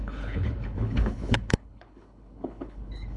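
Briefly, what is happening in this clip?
Handling noises around a multicooker: scattered knocks and clicks of the pot, lid and containers being moved.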